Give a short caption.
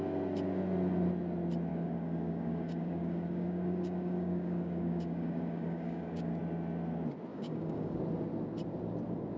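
Nissan Vanette van's engine pulling under heavy throttle, a steady drone heard from inside the cab.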